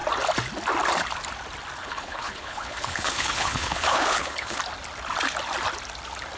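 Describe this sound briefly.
River shallows trickling steadily, with an Akita dog splashing as it moves through the water.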